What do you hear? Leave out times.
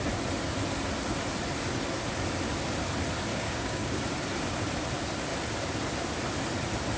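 Water spilling over a low log dam and rushing over the rocks below, a steady, even rush.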